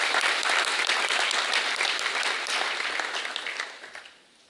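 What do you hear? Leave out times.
Audience applauding.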